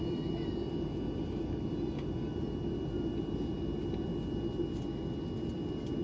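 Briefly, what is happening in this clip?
Steady rumble and hum heard inside the cabin of a Ryanair Boeing 737 on the ground, with a thin, steady high-pitched whine running through it.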